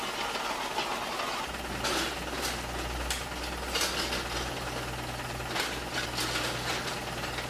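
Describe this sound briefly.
Radio-controlled model excavator working.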